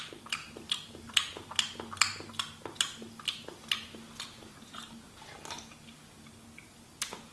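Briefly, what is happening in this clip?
Close mouth sounds of someone eating or drinking.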